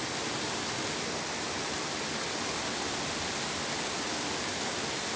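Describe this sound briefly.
Water pouring over a mill dam spillway into the pool below.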